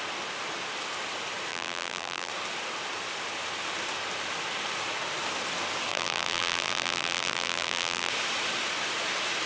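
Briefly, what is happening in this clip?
Heavy downpour with gusty wind: a loud, steady rushing of rain that swells briefly a few times.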